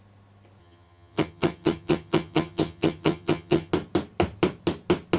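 Steel screwdriver shaft tapping rapidly and evenly on the metal can of an old AF116 germanium transistor: about twenty sharp taps, four or five a second, starting about a second in. The transistor is under current, and the taps are meant to shake loose the tin whiskers inside it.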